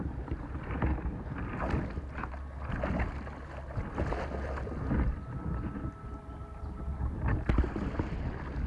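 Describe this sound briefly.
Sit-on-top kayak being paddled: irregular paddle and water sounds under a heavy wind rumble on the microphone.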